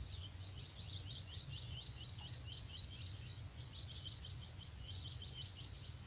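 Insect chorus in marsh grass: a steady high-pitched drone like crickets, with rapid short chirping notes repeating several times a second.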